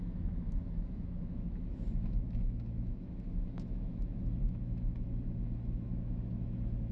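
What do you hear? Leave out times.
Car driving at highway speed, heard from inside the cabin: a steady low rumble of tyres on the road and the engine's hum.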